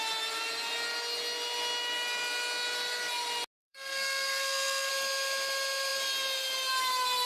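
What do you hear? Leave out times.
High-speed router spindle on a CNC router running with a steady high whine while its bit mills a shallow groove into fiberboard.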